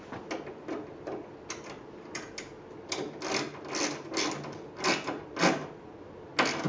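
Hand ratchet wrench clicking in about a dozen short, uneven strokes as a bolt is turned at a hatch strut's upper mount on a car's rear hatch.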